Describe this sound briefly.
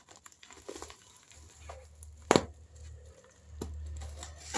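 Black plastic parcel wrapping and packing tape being torn and crinkled by hand, as scattered crackles and short rips.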